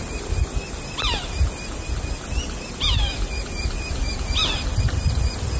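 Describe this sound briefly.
Summer meadow insects droning steadily.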